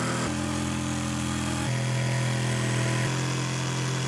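Electric jigsaw cutting a wooden board, with a Henry vacuum cleaner running alongside, its nozzle held at the blade to suck up the sawdust. Steady motor whine whose note changes in steps a few times as the cut goes on.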